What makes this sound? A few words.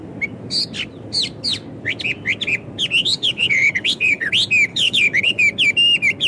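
blackbird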